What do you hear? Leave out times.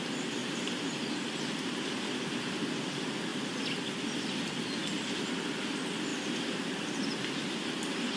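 Steady outdoor ambience: a constant even rushing noise with faint, scattered bird chirps over it.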